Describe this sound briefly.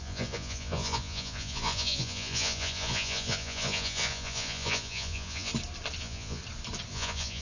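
Garlic sizzling and crackling in hot oil in a kadhai for a tadka, with a ladle stirring it around the pan.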